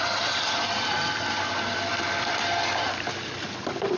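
Aquacraft EP-1 outboard motor on an RC boat running with a steady whine over the splash of its wake, fading and cutting out about three seconds in. A few short, sharp clicks follow near the end.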